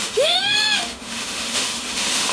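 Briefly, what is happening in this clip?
Black plastic bag wrapping rustling and crinkling as a parcel is cut with scissors and pulled open, with a few sharper crackles.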